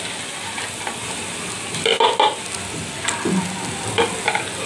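Sliced onions sizzling in hot mustard oil in a frying pan, with a spatula scraping and knocking against the pan several times, loudest about two seconds in. The onions are being lightly fried, not browned.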